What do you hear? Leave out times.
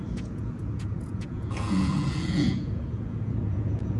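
A sleeping man snoring.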